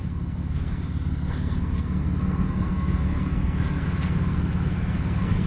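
Pickup truck engine idling steadily, a low even rumble.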